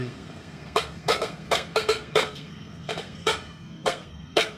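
Metal spoon beaten on a stainless steel plate, about three sharp, ringing strikes a second in an uneven rhythm, played like a drum.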